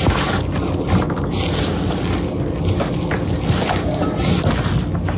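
Gloved hand squeezing and tossing sliced onions and cabbage coated in wet flour batter in a stainless steel bowl: soft squelching with scattered light clicks, one sharper click near the end.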